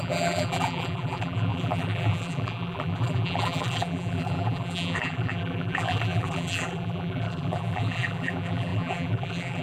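Metal spoon scraping through melted ice cream in a stainless steel bowl, with a few sharp clinks of the spoon against the steel about halfway through. A steady low hum runs underneath.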